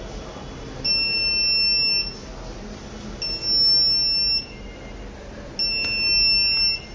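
The smart helmet's alarm buzzer sounds a high-pitched beep about a second long, repeating every couple of seconds. It is the audible alert for abnormally high humidity picked up by the helmet's DHT11 sensor.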